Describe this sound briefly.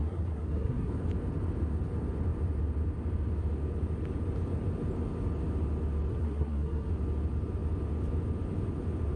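Jet airliner in flight, heard inside the cabin: a steady low roar of engines and airflow, with a faint steady whine above it.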